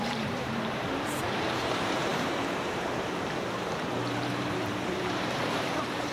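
Shallow sea water washing and lapping around the camera, a steady rush of small waves breaking in the shallows.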